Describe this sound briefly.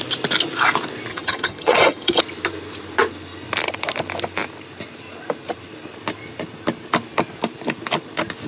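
Slime being squished, pressed and folded by hand, making a run of sharp, sticky clicks and pops.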